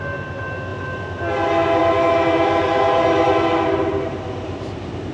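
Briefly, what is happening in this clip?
Union Pacific GE AC4400CW-CTE diesel locomotive sounding its multi-chime horn in a long, long, short, long pattern, the standard grade-crossing signal. Behind the horn.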